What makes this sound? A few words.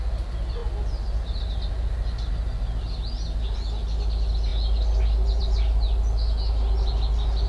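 vehicle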